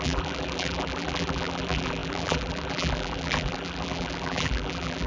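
Footsteps on the wooden plank deck of a footbridge at a steady walking pace, about two sharp clicking steps a second, with a dull low thump near the end.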